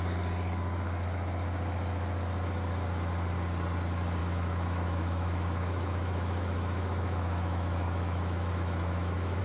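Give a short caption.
Vintage Case tractor engine running at a steady, even pace under load as it pulls a four-bottom moldboard plow.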